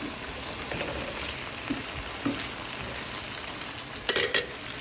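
Diced potatoes sizzling as they fry in a pan, stirred with a spatula, with a steady hiss and a few sharp scrapes and knocks of the spatula against the pan near the end.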